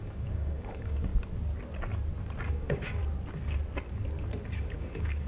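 Close-up chewing of a mouthful of rice and omelette, a steady rhythm of soft chews with wet mouth clicks and smacks, and light sounds of fingers gathering food on the plate.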